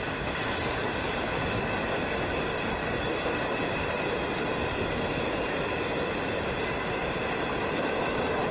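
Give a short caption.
A freight train of empty flatcars rolling past at close range: a steady rumble and clatter of wheels on rail, with a steady high ringing of several pitches over it, as of wheel squeal.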